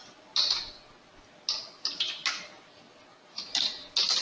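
Keys typed on a computer keyboard, a few short clicks at a time, with a quicker run of keystrokes about four seconds in.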